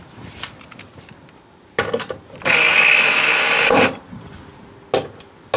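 Makita cordless drill-driver running for about a second, driving a screw into a concealed cabinet door hinge, and stopping with a sharp click. Light handling clicks come before it, and the run starts a little over two seconds in.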